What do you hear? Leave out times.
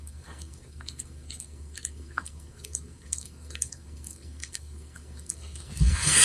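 Toy poodle puppy biting and chewing at a fabric scarf through a wire playpen, trying to tear it.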